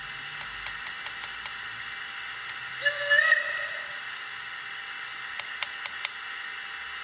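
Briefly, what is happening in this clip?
Model steam locomotive's DCC sound decoder playing a steady steam hiss through its small onboard speaker while the locomotive stands still.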